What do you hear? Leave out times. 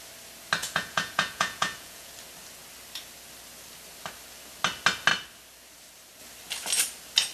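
Cooking utensils knocking and tapping against a skillet during stirring.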